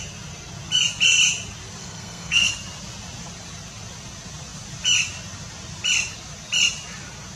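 Flameback woodpeckers giving short, harsh squawking calls, about seven in all at uneven intervals, the longest a little over a second in, over a steady low background rumble.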